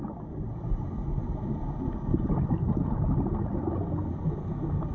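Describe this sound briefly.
Underwater sound of scuba breathing.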